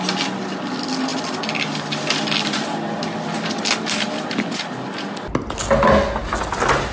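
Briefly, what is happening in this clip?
Large paper cut-outs rustling and tapping as they are handled and laid out.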